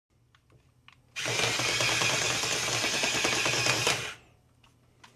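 Disney Spider-Bot toy's geared leg motors whirring with a fast plastic rattle as it walks under remote control, for about three seconds before stopping abruptly; a few faint clicks come before it starts.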